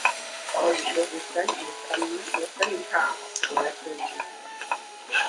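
Sliced onion and carrot sizzling in oil in a non-stick wok while a metal spatula stirs them, scraping and tapping the pan in an irregular run of strokes over a steady sizzle.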